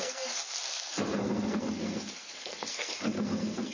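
Battered pieces of shark meat deep-frying in a pot of hot oil: a steady crackling sizzle. Two loud low rumbles come over it, one about a second in and one past the three-second mark.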